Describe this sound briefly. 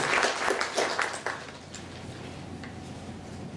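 Theatre audience applauding.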